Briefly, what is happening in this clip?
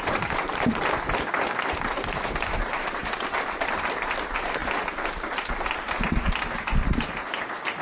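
Audience applauding.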